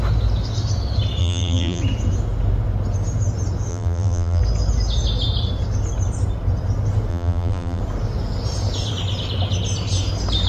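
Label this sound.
bird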